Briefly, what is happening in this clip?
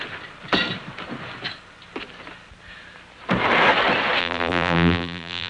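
Repeated heavy blows of a makeshift battering ram against a locked freezer door: irregular thuds and bangs.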